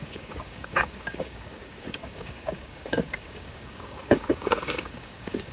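People eating at close range: chewing and small lip smacks, with scattered sharp clicks of chopsticks on bowls. A sip of chicken broth is heard near the end.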